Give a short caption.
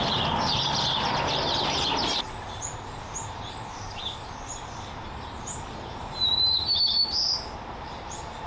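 A flock of house sparrows chirping.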